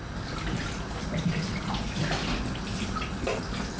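Kitchen tap running into a stainless steel sink while dishes are washed under it, with a few light knocks of the dishes against one another.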